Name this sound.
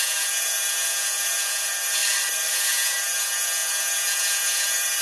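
bandsaw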